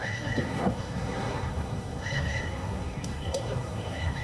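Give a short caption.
Wild turkeys calling.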